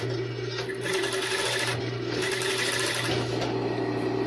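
Kansai industrial sewing machine with a tape binder stitching binding tape onto stretch bikini fabric in three short runs, its motor humming steadily between them.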